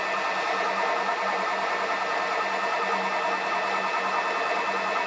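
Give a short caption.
Light clicks and taps of tooling being changed in a mill-drill spindle.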